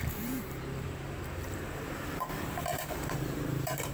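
Kitchenware clinking and tapping against a plastic mixing bowl as jelly cubes are tipped into a fruit salad: a handful of sharp clinks, some in quick clusters, in the second half.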